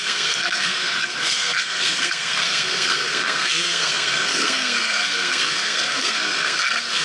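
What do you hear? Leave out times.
Several off-road dirt bike engines revving and accelerating together, their pitches rising and falling and overlapping, with frequent sharp cracks through the engine noise.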